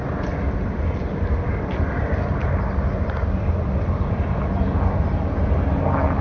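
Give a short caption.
An airplane flying over.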